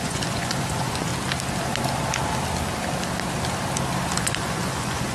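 Wood campfire burning: a steady hiss of flames with scattered sharp crackles and pops from the burning logs, the loudest about one and a half seconds in and a few more over the next three seconds.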